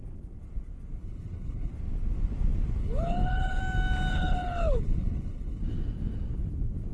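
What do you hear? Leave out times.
Wind rushing over an action camera's microphone in paragliding flight, a steady low rumble throughout.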